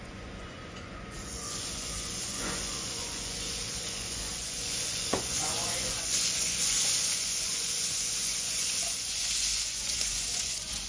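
Raw pork belly slices sizzling on a hot round grill plate, the hiss starting about a second in as the first slices go down. A couple of sharp clicks of metal tongs on the grill.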